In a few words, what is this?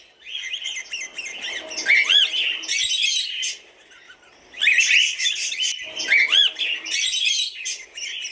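cockatiel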